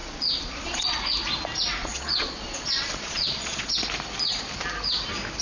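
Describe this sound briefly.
A bird calling over and over outdoors.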